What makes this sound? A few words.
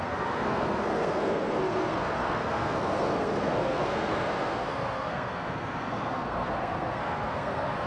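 road traffic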